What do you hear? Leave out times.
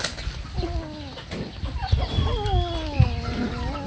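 Young puppies whining and whimpering in a series of falling cries.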